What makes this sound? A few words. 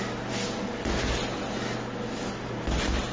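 punching bag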